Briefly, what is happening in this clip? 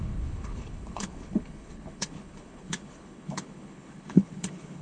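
A plastic cup of cold melted-snow water being handled and drunk.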